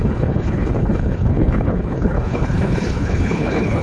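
Wind buffeting the microphone of a camera carried on a moving vehicle, a loud, gusty rumble over road and traffic noise.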